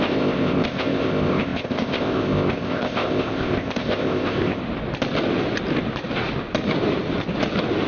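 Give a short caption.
A 116-shot Category F3 consumer fireworks cake firing.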